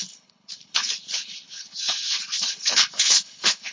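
Plastic bubble wrap rustling and crinkling as a wrapped framed print is pulled out and handled, with a few sharp crackles near the end.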